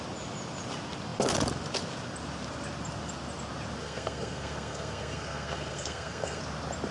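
Eurasian nuthatch leaving a wooden feeding board right by the microphone: a sudden loud burst of wing noise about a second in, then a single sharp tap. Faint high bird chirps over a steady outdoor background.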